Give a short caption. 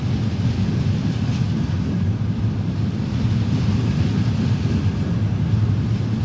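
A train running past close by, a steady loud rumble of wheels on rail.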